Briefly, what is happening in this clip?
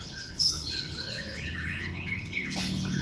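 Several caged white-rumped shamas (murai batu) singing at once in contest: a dense, unbroken tangle of varied whistles, trills and chirps, with a few sharp, loud notes standing out.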